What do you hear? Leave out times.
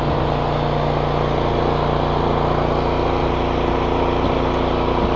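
An engine running steadily at an even speed.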